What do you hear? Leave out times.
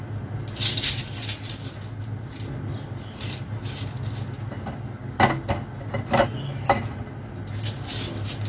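Kitchen clatter: irregular clinks and knocks of utensils against dishes while food is prepared, over a steady low hum.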